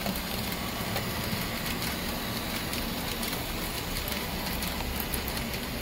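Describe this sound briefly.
N-scale model freight train rolling along the track, a Minitrix SNCF BB 22000 locomotive hauling Arnold grain hopper wagons. It makes a faint, steady rattle of small wheels with many light clicks, which grow a little busier as the wagons pass close by.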